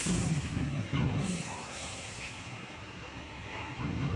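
Heavy truck's air brakes hissing, once sharply at the start and again about one and a half seconds in, over the low running of a diesel engine.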